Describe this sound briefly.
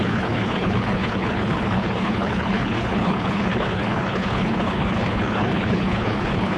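Two-seat Spitfire's Rolls-Royce Merlin V12 engine and propeller running steadily in cruising flight, a loud constant drone with rushing air, heard from inside the cockpit.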